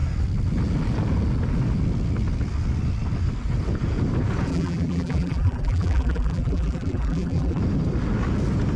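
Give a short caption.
Wind buffeting the handlebar-mounted camera's microphone and tyre noise rolling over a dirt trail, a loud, steady rumble from a moving mountain bike.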